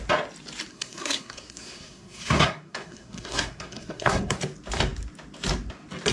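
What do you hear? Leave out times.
Hands poking and kneading a thick mass of slime, giving a dense, irregular run of small clicks and pops as fingers press into it and air pockets burst.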